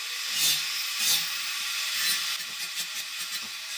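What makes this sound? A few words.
angle grinder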